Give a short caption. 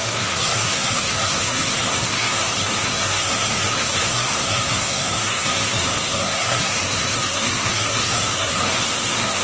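Small waterfall pouring into a flooded, muddy stream: a steady, even rush of water.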